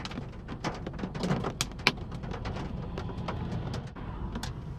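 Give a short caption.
Outdoor storm field audio: a low rumble of wind on the microphone with many sharp clicks and knocks scattered throughout.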